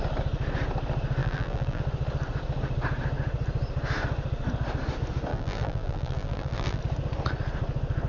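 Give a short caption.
Motor scooter engine running steadily at low speed on a rough dirt track, with scattered knocks and rattles from the bumpy ground.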